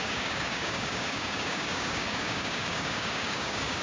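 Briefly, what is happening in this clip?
Hose fibre-braiding machines running on a production line: a steady, dense mechanical din that holds at the same level throughout.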